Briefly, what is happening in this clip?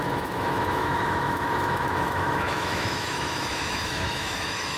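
Workshop machinery running loud and steady.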